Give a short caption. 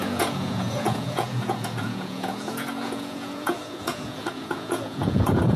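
Irregular sharp metallic clicks and clinks of open-end wrenches being set on and turned against nuts, tightening the bolts of a salon chair's base plate.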